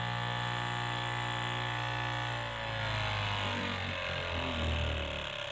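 Electric straight-knife cloth cutting machine running, its upright reciprocating blade cutting down through a thick stack of fabric layers. The motor's steady whine sinks in pitch over the second half.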